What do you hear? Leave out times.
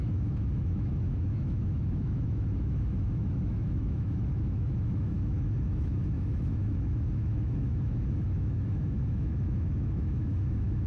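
Airbus A319 cabin noise on approach: a steady, even low rumble of airflow and jet engines heard from a seat inside the cabin.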